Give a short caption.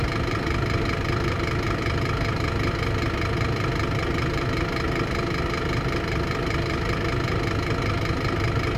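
Scania DC9-16-230 nine-litre five-cylinder diesel engine of a Scania K230UB bus running steadily at an even speed, with no revving up or down.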